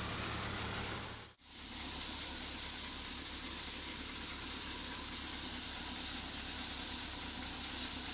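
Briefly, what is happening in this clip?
A 25 hp Kamdhenu thresher, driven by a diesel tractor, running steadily while threshing chickpea: the engine runs under load with the thresher's drum and sieves, and a constant high hiss of chaff and grain.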